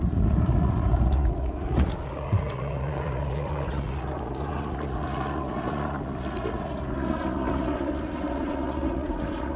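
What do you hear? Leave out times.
Wind and water noise around a small aluminium fishing boat.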